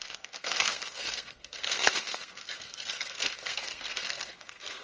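Thin clear plastic bag crinkling as hands pull it open to take out a bundle of cross-stitch embroidery threads, loudest in the first couple of seconds and dying down near the end.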